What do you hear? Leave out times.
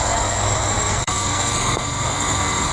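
Diode laser engraver at work: a steady mechanical hiss with thin whining tones, under a low hum from the stepper motors driving the rotary turntable and gantry, which starts, stops and shifts as the moves change.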